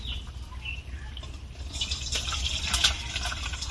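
Thin fish curry (jhol) sloshing and dripping in the pan, with small clicks and splashes starting about one and a half seconds in, over a steady low hum.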